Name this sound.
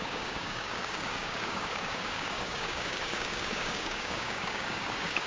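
stream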